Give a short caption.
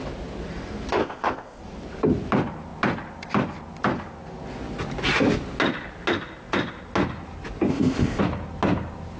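Claw hammer striking the wooden rail of a terrace railing: about fifteen sharp, irregularly spaced blows, some in quick pairs.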